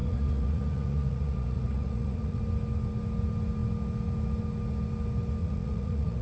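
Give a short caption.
Jet airliner's engines heard inside the passenger cabin while taxiing: a steady low rumble with a constant hum.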